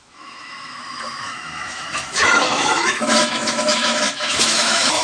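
Toilet flushing: a rush of water that gets loud about two and a half seconds in as the tank empties, with the newly fitted fill valve starting to refill it.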